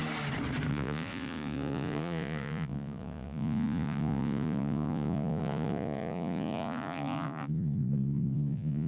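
Rally car engines at full stage pace, three cars in turn with hard cuts between them: a Škoda Fabia passing, then a Ford Fiesta accelerating with its engine note rising steadily for about four seconds, then a Subaru Impreza running at a high steady note.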